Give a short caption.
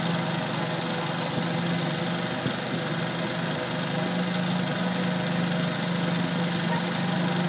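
An engine running steadily, its pitch dipping and rising slightly at times.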